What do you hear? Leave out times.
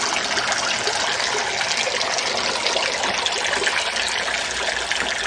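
Three-tier garden fountain running, water trickling and splashing steadily as it spills from bowl to bowl.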